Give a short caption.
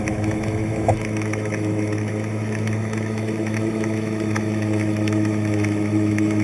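Steady motor hum heard underwater, with a few even pitched tones, typical of a boat engine running nearby. Scattered sharp clicks sound over it, mostly in the first two-thirds.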